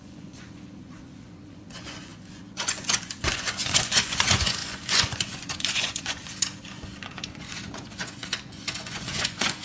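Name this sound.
aluminium foil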